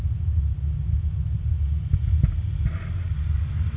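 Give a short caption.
Steady low rumble of wind buffeting a moving GoPro's microphone during a ride along a road, with a few faint clicks and knocks.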